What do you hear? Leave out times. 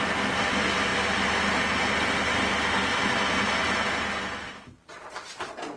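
Milling machine running steadily with a small drill bit in its chuck, drilling holes in a thin brass strip.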